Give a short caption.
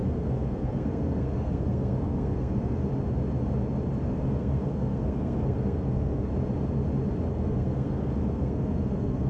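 Steady in-flight cabin noise of a McDonnell Douglas MD-83, heard from a forward seat: an even rumble of airflow with a low hum from its tail-mounted Pratt & Whitney JT8D turbofans.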